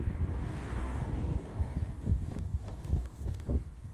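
Wind buffeting a phone microphone, a gusty low rumble, with a few sharp handling clicks in the second half as the phone is swung around.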